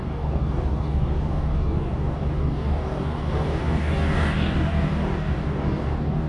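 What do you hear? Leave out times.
Car driving through city streets.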